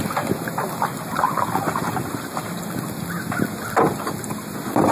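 A canoe bumping against a fibreglass sailboat's hull: faint small clicks, then one sharp knock about four seconds in and a short clatter of louder knocks near the end.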